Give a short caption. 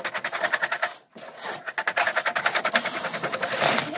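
Small engine of a concrete mixer running steadily.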